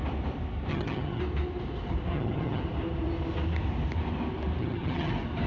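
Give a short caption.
Running noise of a commuter train heard from inside the car.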